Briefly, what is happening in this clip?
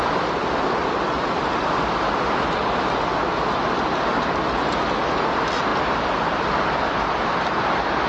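Windstorm sound: a steady rush of wind, even in level with no gusts rising or falling.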